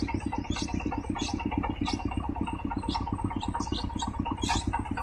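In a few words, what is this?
baby bird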